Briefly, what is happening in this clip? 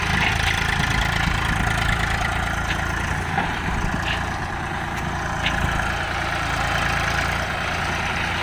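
Swaraj tractor's diesel engine pulling a heavily loaded sand trailer through loose sand, hard enough that the front wheels lift.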